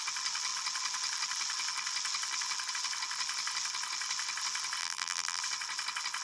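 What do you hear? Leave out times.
Weeden No. 14 toy steam engine running fast: a rapid, steady mechanical clatter with a steady hiss.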